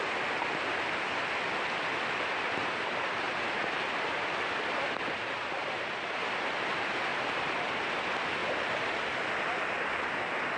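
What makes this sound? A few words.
stream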